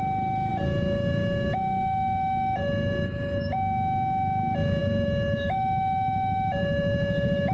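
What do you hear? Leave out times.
Railway level crossing warning alarm sounding its two-tone chime, alternating steadily between a higher and a lower tone: the crossing is closed for an approaching train. The low rumble of waiting motorcycles and cars lies underneath.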